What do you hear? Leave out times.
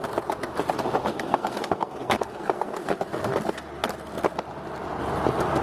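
Skateboard wheels rolling over pavement and concrete, with repeated sharp clacks and knocks of the board hitting the ground.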